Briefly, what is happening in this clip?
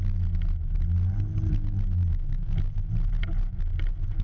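Citroën Saxo rally car's engine running at low speed from a camera on the car's side, its note rising and falling gently as the car rolls along, with scattered light clicks over the steady low drone.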